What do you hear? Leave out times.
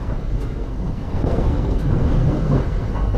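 Joban Line rapid train heard from inside the carriage, running and slowing as it pulls into a station: a steady rumble of the car with irregular clacks of the wheels over rail joints and points.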